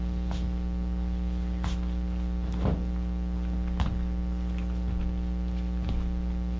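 Steady electrical mains hum, with a few light knocks scattered through it, the loudest a little over two and a half seconds in.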